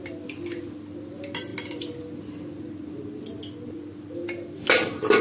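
A faint steady low hum with a few light clicks, then metal cookware clattering and knocking near the end.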